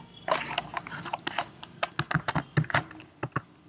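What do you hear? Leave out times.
Typing on a computer keyboard.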